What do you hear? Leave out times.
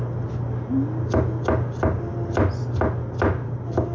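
A chef's knife chopping a vegetable on a plastic cutting board: sharp knocks of the blade on the board, coming in quick runs with short pauses between them.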